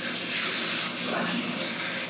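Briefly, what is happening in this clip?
Tap water running and splashing as rice is rinsed in a bowl at the sink.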